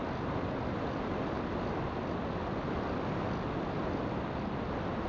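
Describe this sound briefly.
Steady loud rush of wind buffeting the microphone of a camera riding on an FPV flying wing in flight.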